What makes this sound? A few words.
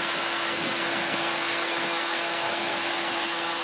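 truck engine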